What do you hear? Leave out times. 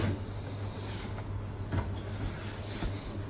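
A few soft knocks and rustles from a storage cupboard being opened, over a steady low hum.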